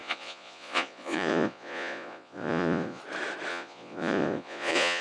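Heavy breathing close to a helmet-mounted microphone, a rush of breath about every second from the exertion of hauling fallen branches, with a couple of sharp twig snaps near the start.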